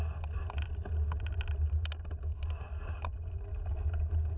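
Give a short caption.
Mountain bike rolling fast down dirt singletrack, heard from the handlebars: a loud, steady low rumble of wind on the microphone and tyres on dirt, with frequent rattles and clicks from the bike jolting over bumps.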